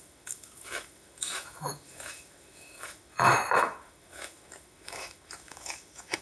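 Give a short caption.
Close-up crunching and chewing of a crispy seaweed snack with pumpkin seeds, a scatter of short crisp crackles.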